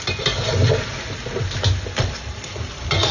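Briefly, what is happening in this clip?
A plastic spatula scraping and knocking irregularly against a metal wok as crab pieces and chives are tossed in chilli sauce, with the sauce sizzling underneath.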